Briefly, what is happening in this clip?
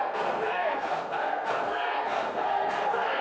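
Dense crowd of men shouting and chanting together, many voices overlapping, with frequent sharp smacks among them.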